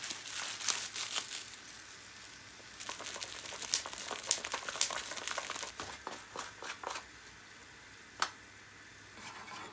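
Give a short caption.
Kitchen food-preparation sounds: crinkling and tearing, like plastic wrap or food packaging being handled, mixed with scattered clicks and knocks of utensils.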